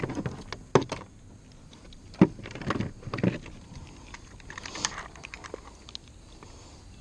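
Scattered knocks, clicks and rustling from a landed largemouth bass being handled by the lip in a plastic kayak. The knocks are sharpest in the first few seconds, then the sounds thin out to faint ticks.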